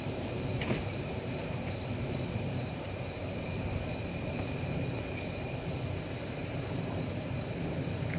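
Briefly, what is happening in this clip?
Steady chorus of crickets and other night insects: a continuous high trill.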